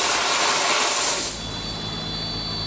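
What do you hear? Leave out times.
Dry ice blasting gun firing a stream of compressed air and dry ice at a car's undercarriage.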